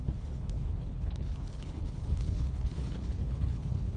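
Steady low rumble inside a car driving on a wet road, the engine and tyres running on wet pavement, with a few faint ticks.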